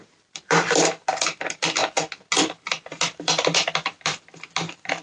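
Hard plastic parts of a Dyson Cinetic Big Ball vacuum's cyclone unit clicking and clattering in quick, irregular taps as they are handled and screwed together.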